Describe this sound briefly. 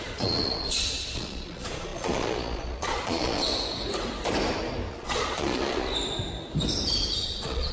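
Squash doubles rally.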